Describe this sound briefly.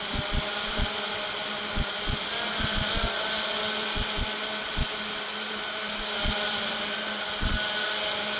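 Multirotor drone's electric motors and propellers buzzing steadily, the pitch wavering slightly, with irregular low thumps of wind on the microphone.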